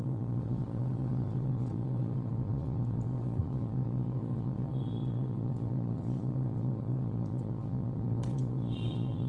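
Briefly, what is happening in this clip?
Steady low electrical hum, with faint scattered clicks and crinkles of plastic craft wire being pulled and tucked by hand while it is woven into a knot.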